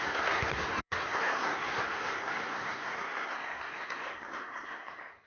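Audience applauding, with a very brief cut about half a second in, then dying away near the end.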